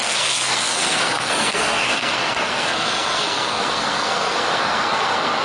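Steady faint outdoor background hiss with a few soft ticks in the first half.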